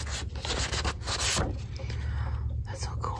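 Glossy paper pages of an album photobook being handled and turned, rustling irregularly, with a sharper page flip about one and a half seconds in.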